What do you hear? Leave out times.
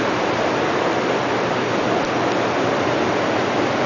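Steady, even noise of running factory machinery, with no distinct rhythm or tone and no change in level.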